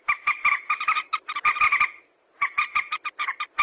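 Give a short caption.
Common moorhen calling.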